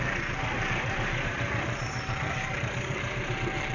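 CC 206 diesel-electric locomotive passing close by with a steady low engine drone, followed by its passenger coaches, their wheels rumbling over the rails.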